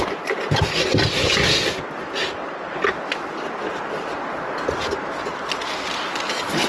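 Knocks, rubbing and light clicks of objects being handled, with a close cluster between about a half and one and a half seconds in and scattered single clicks after it, over a steady background hiss.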